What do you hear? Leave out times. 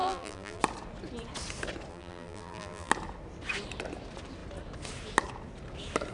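Pickleball paddles striking a hard plastic ball in a dinking exchange at the net.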